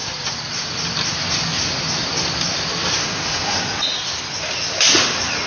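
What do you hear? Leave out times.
Outdoor ambience with birds chirping: scattered short, high chirps.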